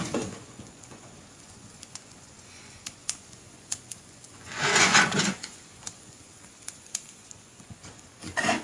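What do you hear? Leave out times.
Wood fire crackling in the open firebox of a wood stove, scattered sharp pops and snaps.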